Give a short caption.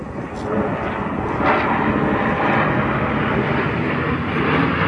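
A formation of six Sukhoi twin-engine fighter jets passing overhead.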